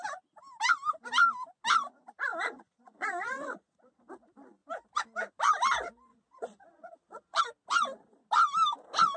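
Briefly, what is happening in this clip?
Young Weimaraner puppies whining and yipping with many short, high calls in bursts.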